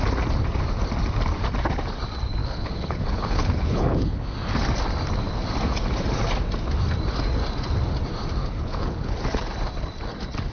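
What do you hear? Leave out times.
Wind rushing over an action camera's microphone during a fast downhill mountain-bike run, with the bike's tyres on dirt, rocks and roots and the bike rattling and knocking over the bumps.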